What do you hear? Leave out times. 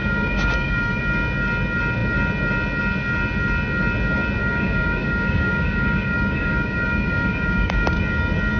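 Union Pacific freight train rolling past a grade crossing: a steady low rumble of cars on the rails, with several steady high ringing tones held over it and a few sharp clanks.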